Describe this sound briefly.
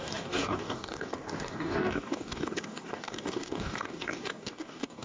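Scissors cutting and hands tearing and peeling brown paper wrapping and tape off a plastic crate: a run of irregular crackles, snips and short ripping rasps.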